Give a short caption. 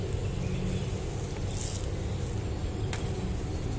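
Steady low outdoor rumble with a few scattered short clicks and rustles.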